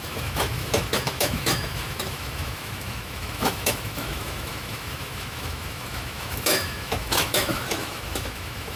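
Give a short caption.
Metal tent-frame poles clicking and clanking as they are twisted and worked apart at their joints: irregular sharp knocks, several in quick pairs.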